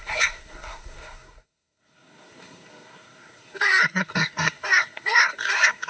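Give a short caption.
Purple swamphens calling.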